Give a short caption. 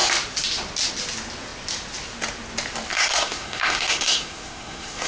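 Burmese kittens at play on a tiled floor: quiet, scattered scrapes and taps of paws and claws skittering on the tiles, with the light rustle of a string toy.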